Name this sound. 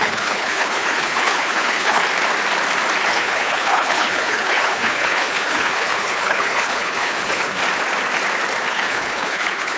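applause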